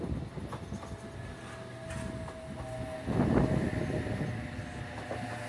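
Sydney Trains Oscar H-set electric double-deck train pulling into the platform and running close past: a rumble of wheels on rail, with a steady whine setting in about one and a half seconds in and a louder surge of rumble just past the middle.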